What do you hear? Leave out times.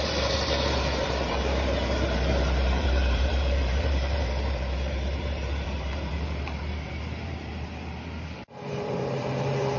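Heavy diesel trucks labouring up a steep hairpin climb.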